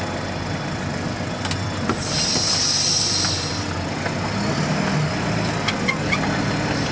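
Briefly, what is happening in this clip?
Valtra T162e tractor engine running steadily under ploughing load, heard inside the cab, its note shifting a little as the load changes.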